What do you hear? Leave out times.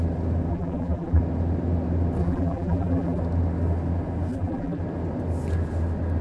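Car driving at highway speed, heard from inside the cabin.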